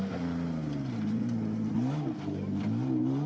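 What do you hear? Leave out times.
Mitsubishi L200 pickup's engine revving under load through mud.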